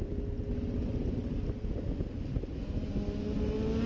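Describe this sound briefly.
Motorcycle engine running under way.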